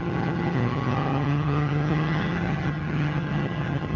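Snowmobile engine accelerating, its note rising steadily for about three seconds and then holding.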